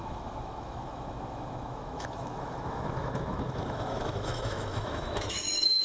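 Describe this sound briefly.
Tram passing close by, its wheels rolling on the rails.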